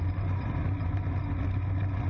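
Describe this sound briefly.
Loud, steady low rumble of riding vibration and wind on a bicycle's seat-post-mounted GoPro Hero 2, rolling along a city street.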